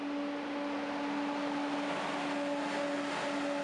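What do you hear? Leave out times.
TGV Atlantique high-speed train pulling into the station past the platform.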